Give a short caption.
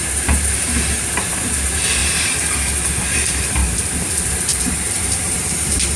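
Hot oil sizzling steadily as food fries in a pan, with occasional sharp pops and crackles.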